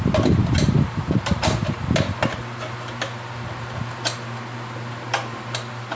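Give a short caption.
Handling noise of a mechanical bathroom scale being put back together: a tool worked in the slot of its metal top plate.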